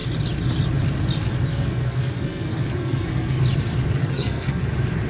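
Interior noise of an old car driving along a village road: the engine runs steadily under an even road noise. Faint, short, high chirps come now and then.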